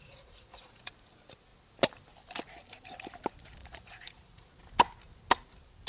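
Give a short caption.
Cleaver chopping through a whole fish into a round wooden chopping block.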